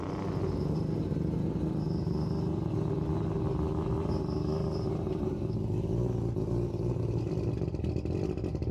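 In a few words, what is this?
car engine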